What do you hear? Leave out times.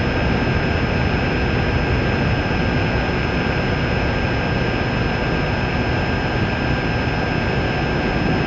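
Multirotor drone's motors and propellers running steadily: a constant whine of several fixed high tones over a dense rush of air, as picked up by the camera on board.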